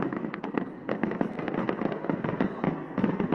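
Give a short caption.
Fireworks display: aerial shells bursting one on top of another, a dense, continuous run of bangs and crackles without a pause.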